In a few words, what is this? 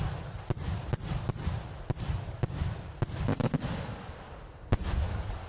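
fireworks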